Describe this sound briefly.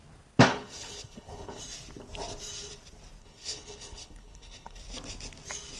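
Air cleaner being fitted onto the carburetor of a 1944 Briggs & Stratton Model B engine.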